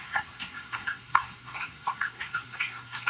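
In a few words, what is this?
dog chewing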